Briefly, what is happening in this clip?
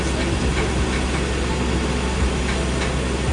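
Flatbed tow truck's engine idling steadily, with a few faint knocks scattered through.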